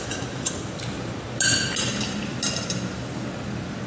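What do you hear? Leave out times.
Metal spoon clinking against a glass bowl while eating.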